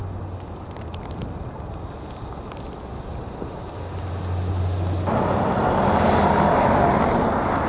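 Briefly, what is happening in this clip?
Vehicles passing on a snow-covered city street: engine hum and tyre noise on the slushy road.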